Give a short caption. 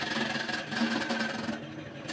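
Wood lathe spinning a large cylindrical wooden blank while a turning chisel cuts it: a steady scraping, hissing cut over the hum of the lathe motor. The cut breaks off briefly several times as the tool lifts from the wood.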